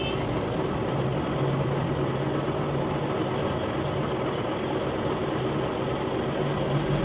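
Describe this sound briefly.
Metal lathe running steadily with a motorcycle wheel spinning in it.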